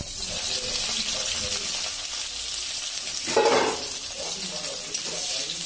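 Sliced onions sizzling in hot oil in a kadai: a steady hiss that starts as they drop into the oil. About three and a half seconds in, a spatula stirs them with a short, louder scrape.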